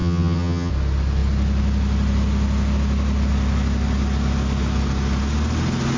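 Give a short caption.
Nissan 300ZX (Z32) VG30DE V6 engine idling steadily after an injector swap meant to cure a misfire.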